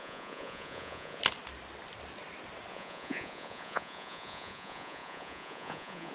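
A spinning reel handled just after a cast: one sharp click about a second in, most likely the bail snapping shut, then two fainter clicks. Steady outdoor ambience at the water's edge, with faint high twittering in the second half.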